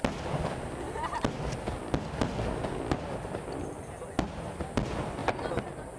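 Aerial firework shells bursting overhead: about eight sharp booms at irregular intervals over a continuous rumble of further bursts.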